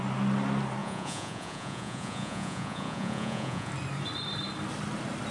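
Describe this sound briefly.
Road traffic crossing a railway level crossing: a heavy dump truck's diesel engine running at low speed as it crawls over the tracks, with cars and motorcycles passing.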